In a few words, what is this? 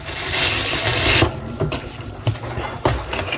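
plastic packaging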